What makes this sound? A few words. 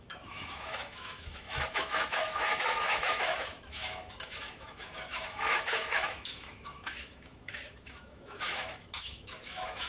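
spatula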